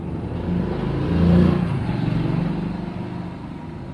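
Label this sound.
motor vehicle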